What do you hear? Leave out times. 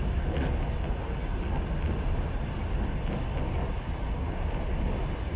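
Passenger train running along the track, heard from inside the carriage.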